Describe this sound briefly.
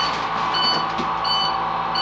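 Vehicle's reversing alarm beeping at a steady, even rhythm over an engine running.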